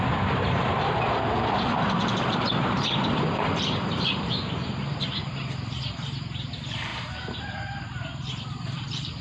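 Small birds chirping in short repeated calls over a steady low hum, with a rushing noise that swells in the first half and then fades.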